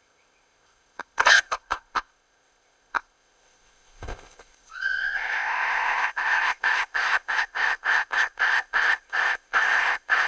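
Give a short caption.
Recorded hen call played as a lure for wild cocks: a short rising squawk.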